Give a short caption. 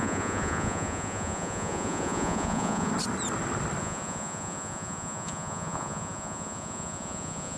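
A steady, high-pitched insect drone runs throughout.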